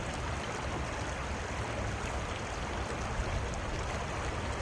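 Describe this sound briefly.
Steady rush of a shallow river flowing over stones, with a low rumble underneath.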